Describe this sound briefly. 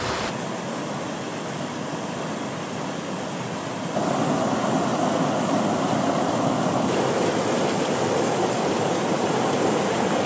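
Swollen mountain stream in spate, its water rushing and splashing over rocks, in several clips of differing loudness.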